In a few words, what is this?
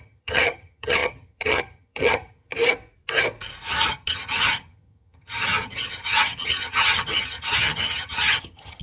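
metal file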